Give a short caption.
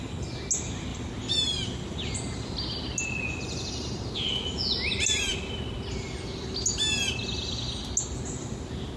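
Several wild songbirds singing and calling.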